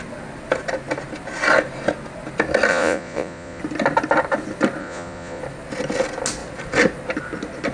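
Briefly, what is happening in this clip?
A pen scraping and rubbing on a styrofoam ice box lid while tracing around a computer fan held down on it, with irregular sharp clicks and knocks as the fan and pen are handled.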